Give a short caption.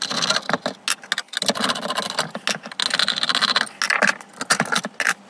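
Hands taking apart an LED PARcan stage light on a workbench: rapid clicks, taps and metallic clinks of screws and the metal housing, in short choppy bursts broken by brief gaps.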